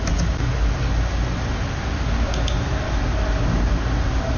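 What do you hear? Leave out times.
A few computer mouse button clicks, some in quick pairs like double-clicks, over a steady low hum.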